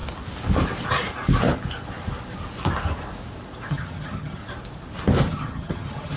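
An Alaskan Husky and a young Karelian Bear Dog roughhousing: scattered short dog whines and play noises with scuffling, the loudest bursts about one and a half seconds in and again past five seconds.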